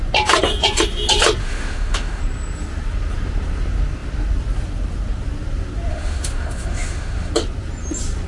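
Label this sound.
vehicle horn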